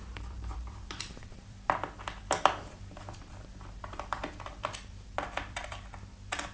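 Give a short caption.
Small screwdriver loosening the screws of a Dell E7470 laptop's bottom cover: scattered faint clicks and scrapes of the tool in the screw heads and against the plastic case, over a steady low hum.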